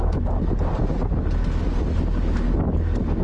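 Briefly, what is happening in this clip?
Fishing boat's engine running steadily under way, with wind noise on the microphone.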